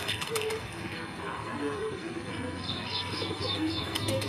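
Domestic pigeons cooing in short low calls while feeding. From about three seconds in, a small bird chirps in a quick run of repeated high notes.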